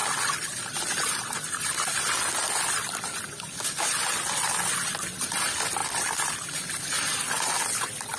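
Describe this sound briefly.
Wet gritty sand block crumbling in the hands, grains and water trickling and pattering down into a basin of water, with sloshing as the hands work.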